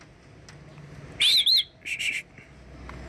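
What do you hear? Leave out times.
A pied starling (jalak suren) calling over and over: loud, short whistles and harsh notes that glide sharply up and down, coming in quick clusters.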